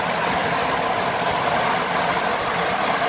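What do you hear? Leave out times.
18-inch, 750-watt, 1400 rpm axial fan running at speed: a steady rush of air with a hum from the blades.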